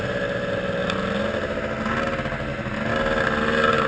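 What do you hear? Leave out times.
2001 Yamaha SRX 700 snowmobile's three-cylinder two-stroke engine running under way.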